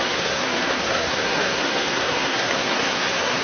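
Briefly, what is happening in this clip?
A fast mountain stream rushing, loud and steady.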